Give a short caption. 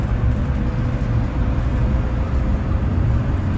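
Steady low rumble of a bus's engine and tyre noise, heard from inside the cabin while moving slowly in traffic.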